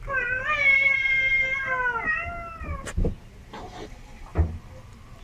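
A cat meowing: one long drawn-out meow of about two seconds, then a shorter falling meow, followed by a sharp click.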